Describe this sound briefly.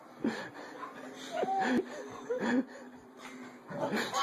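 A baby laughing in repeated bursts, with a dog barking among the laughs.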